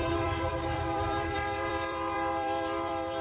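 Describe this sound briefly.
BNSF GE C44-9W locomotive's air horn sounding for a grade crossing.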